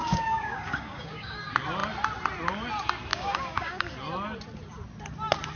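Indistinct background voices of children and adults, with a few sharp knocks just after the start and a quick run of light clicks in the middle.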